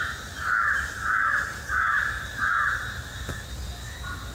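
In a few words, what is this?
crow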